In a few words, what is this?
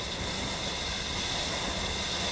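wind noise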